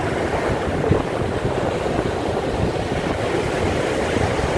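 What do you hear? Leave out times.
Surf breaking and washing up a sandy beach in a steady, rushing noise from rough, wind-whipped sea, with wind buffeting the microphone.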